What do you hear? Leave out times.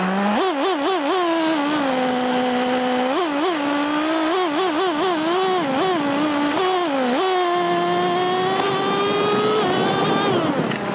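Small two-stroke nitro (glow-fuel) engine of an RC car, heard close up from a camera mounted on the chassis. It is revved up and down with quick throttle blips and settles to a steady low idle in places.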